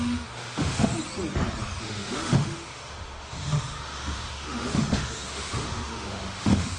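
Several 1/10-scale electric RC off-road buggies racing on an indoor carpet track. Motors whine and tyres run on the carpet, with sharp plastic clacks of chassis and wheels landing off jumps several times.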